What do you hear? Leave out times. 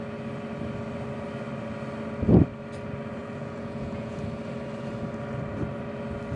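Engine of a tractor hitched to a large square baler running at a steady drone.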